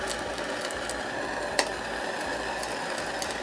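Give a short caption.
Handheld propane blowtorch burning with a steady hiss while the egg and oil in the small pan under its flame crackle and pop.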